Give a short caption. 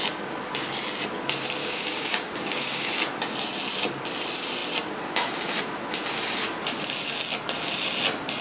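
Electric arc welding on a steel barbecue drum.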